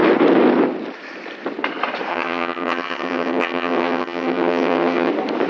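Wind rushing over a phone microphone, strongest about half a second in, with a scatter of sharp clicks and knocks.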